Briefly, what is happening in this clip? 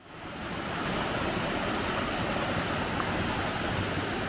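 Steady rush of flowing water, even and unbroken.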